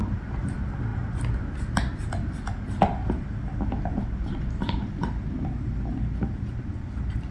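A basset hound gnawing a dried beef cheek treat: faint, irregular crunches and clicks of teeth on the tough chew, with one sharper crack about two and a half seconds in.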